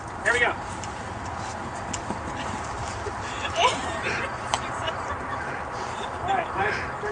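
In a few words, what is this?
human voice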